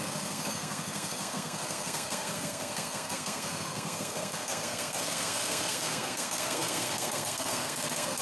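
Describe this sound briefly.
Small engine of a bar stool racer kart running steadily.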